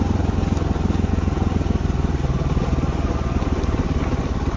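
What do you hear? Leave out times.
Dirt bike engine heard from the rider's helmet, running steadily at low revs, its note rising and falling as the throttle is opened and closed on a rough trail.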